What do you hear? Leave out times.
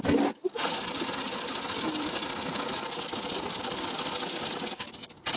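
Electric detail sander running against the wooden top of a cabinet, a steady motor buzz with a scrubbing rasp.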